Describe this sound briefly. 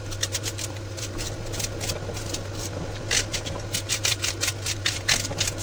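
Kitchen knife slicing red onions held in the hand into lengthwise strips: a long run of quick, crisp cuts through the onion layers, coming in runs with short pauses.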